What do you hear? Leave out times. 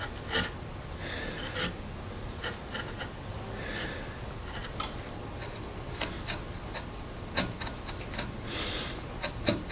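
A hand chisel paring cross-grain shavings from a dovetail socket in a hardwood block: short scraping slices and small clicks at an irregular pace.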